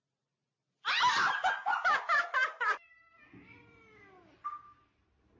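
Two tabby cats squaring off and yowling: a loud burst of rapid, pulsing cries about half a second in, then a drawn-out yowl falling in pitch, and a quieter low yowl near the end.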